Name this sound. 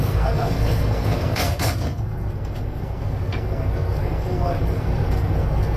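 boat engine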